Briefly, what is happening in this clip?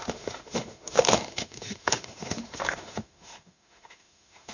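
A cardboard toy box with a clear plastic window being handled and opened.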